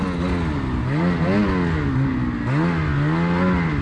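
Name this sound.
snowmobile engine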